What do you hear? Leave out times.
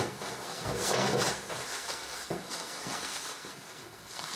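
Hands handling parts on a workbench: several light knocks and clunks.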